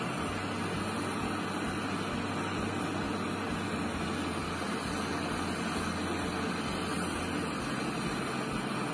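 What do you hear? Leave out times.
Handheld gas brazing torch burning with a steady rushing hiss as its flame heats the suction-pipe joint on a refrigerator compressor.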